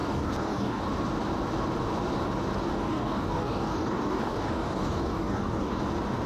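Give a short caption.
Steady road and engine noise of a car driving at highway speed, heard from inside the car.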